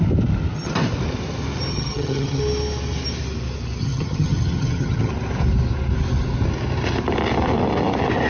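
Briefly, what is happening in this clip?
Rear-loader garbage truck's diesel engine idling steadily.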